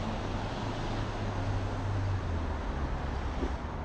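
Road traffic on a busy multi-lane street: cars driving past, a steady low rumble with hiss over it.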